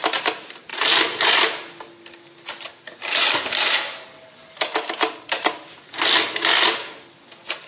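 Victor Series 6 and 7 mechanical adding-listing machines being worked: short runs of key clicks as numbers are entered, and three pulls of the hand crank, each a clattering two-stroke cycle of the mechanism adding the number to the register and printing it.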